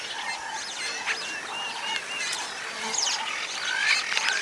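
Birds chirping and whistling, faint, with several birds calling at once. A short run of repeated whistled notes comes about a second in, and rising calls near the end.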